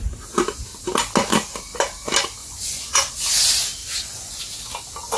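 Hands handling a die-cast model truck: a dull thump at the start, then a string of small sharp clicks and taps, a brief rustle, and a quick cluster of clicks near the end as the container's rear door is opened.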